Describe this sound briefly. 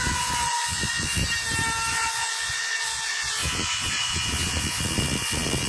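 Handheld rotary tool with a sanding drum running at high speed, sanding a steel nail clipper lever: a high motor whine that sags in pitch where the drum bears on the metal, over a gritty sanding rasp.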